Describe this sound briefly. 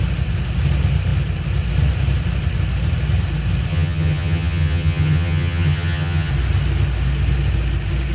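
The Holden VK Commodore's 355 cubic inch stroker V8 idling steadily.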